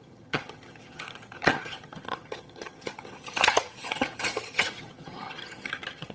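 Plastic blister pack of a carded Hot Wheels toy car being pried and torn off its cardboard backing: a run of irregular crinkling and crackling snaps, the loudest about one and a half seconds in, stopping just after six seconds.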